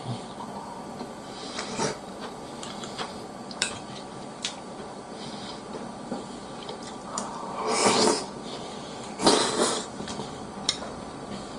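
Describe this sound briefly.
A person eating a soft omelette in thick sauce with a metal spoon from a ceramic plate: scattered clicks of the spoon against the plate, and about five short noisy mouth sounds as mouthfuls are taken and eaten.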